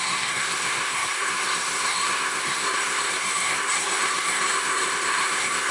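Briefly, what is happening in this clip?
Electric drill spinning a magnetically levitated flywheel alternator up to speed: a steady motor whine that steps up in pitch several times as the drill speeds up.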